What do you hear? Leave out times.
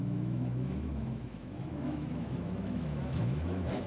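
Honda S2000 race car's four-cylinder engine, heard from inside the cockpit.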